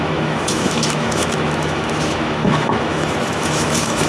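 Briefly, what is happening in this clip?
Scissors snipping evergreen sprigs, with the needles and branches rustling and crinkling on the paper-covered table; a handful of short snips and rustles.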